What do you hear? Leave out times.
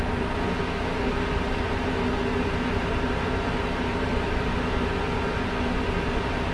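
Steady machine whir and hum, a few fixed tones over an even hiss, typical of running fans such as a computer's or a 3D printer's.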